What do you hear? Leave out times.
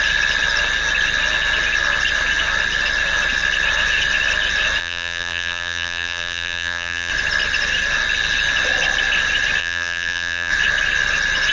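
Steady night-time chorus of insects: continuous high trilling at two fixed pitches, one lower and one higher, over a fizzing hiss of many more callers.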